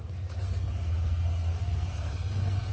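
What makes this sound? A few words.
rumble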